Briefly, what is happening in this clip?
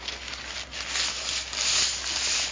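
A paper bag being crinkled and crumpled by hand.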